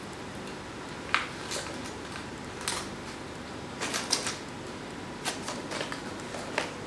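Paper receipt crinkling and rustling as a kitten bats it and carries it in its mouth across a tiled floor: scattered short crisp clicks and rustles, with a quick cluster about four seconds in.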